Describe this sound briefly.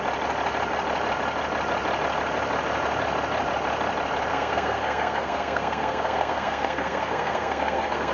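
Budd RDC railcar's Cummins NTA-855 turbocharged inline-six diesel idling steadily, newly brought back to life after 11 years sitting idle.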